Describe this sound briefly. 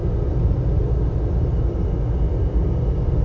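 Steady low rumbling background noise.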